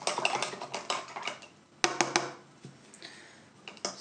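Paintbrushes rattling and clinking against a brush-rinsing jar: a run of quick clicks in the first second and a half, and another short clatter about two seconds in.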